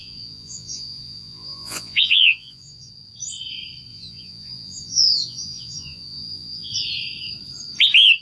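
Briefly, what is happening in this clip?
Female red-whiskered bulbul calling.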